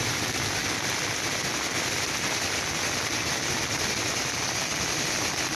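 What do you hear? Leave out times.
Flooded, muddy mountain stream rushing over boulders in heavy rain: a steady wash of water noise.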